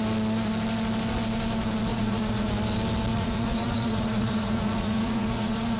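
A steady mechanical drone with a buzzing pitched tone, unchanging in pitch and level.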